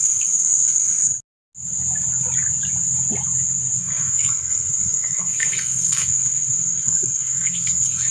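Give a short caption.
Steady, high-pitched chorus of insects in flooded rainforest.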